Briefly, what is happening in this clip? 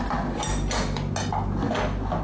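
Clinking and clattering of steel kitchenware as boiled, peeled tapioca pieces are put into a mixer-grinder jar.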